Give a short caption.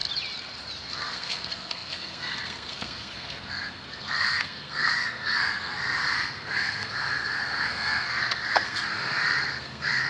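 A group of pigs feeding on scattered food scraps.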